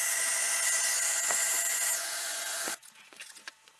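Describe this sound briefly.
Belt grinder running, with a desert ironwood handle scale pressed against the moving abrasive belt, sanding the wood down to the knife tang's profile: a steady grinding hiss over the motor's hum that eases briefly a few times as the pressure changes.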